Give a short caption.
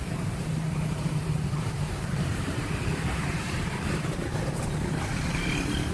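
Steady low rumble of road traffic, motor vehicle engines running.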